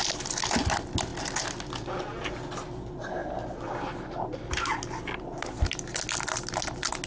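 Foil wrapper of a 2017 Panini Score football card pack crinkling as it is handled, in scattered crackles that come thicker near the end.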